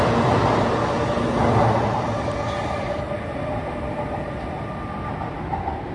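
Shinkansen N700A bullet train pulling out of a station: a loud rushing run with a steady whine as the last cars go by. It fades from about two and a half seconds in as the train draws away down the track.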